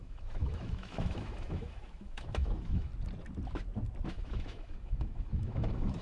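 Wind buffeting the microphone on a boat at sea, with water slapping against the hull and several short, sharp knocks.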